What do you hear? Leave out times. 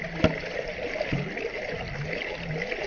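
Shallow stream water running and gurgling around a submerged camera.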